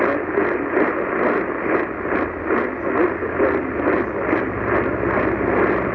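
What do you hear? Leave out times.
Portable radio tuned to 890 AM putting out a steady hiss of static, crackling all the way through.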